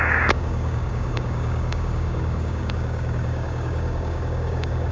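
Piston engine of a Grumman light airplane idling on the ground, a steady low drone heard through the cockpit intercom audio. A band of radio hiss cuts off with a click about half a second in, and a few faint clicks follow.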